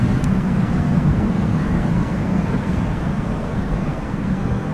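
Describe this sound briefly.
Steady low hum and hiss of indoor room noise.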